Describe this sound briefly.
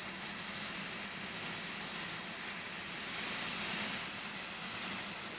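Cessna A-37B Dragonfly's twin General Electric J85 turbojets running at idle on the ground: a loud, steady rush with a high-pitched whine on top.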